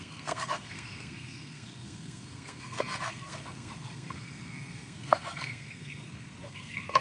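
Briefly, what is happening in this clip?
A large kitchen knife slicing raw beef on a wooden cutting board.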